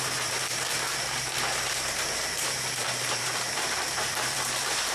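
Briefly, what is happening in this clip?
Hot cooking oil sizzling and crackling steadily in a pot on a propane fryer burner while fries cook, with a low hum that swells and fades underneath.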